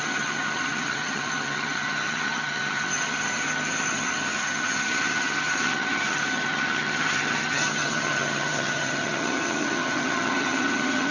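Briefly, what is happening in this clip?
Bandsaw running steadily, its blade cutting through a thick cross-section of oak as the slab is fed slowly into it.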